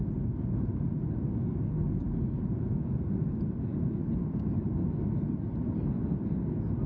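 Steady low rumble of airflow and engine noise inside the cabin of a Boeing 737-800 on final approach, flaps extended, just above the runway before touchdown.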